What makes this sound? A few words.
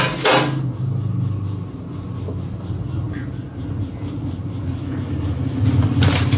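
motor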